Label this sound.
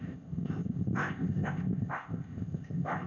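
dog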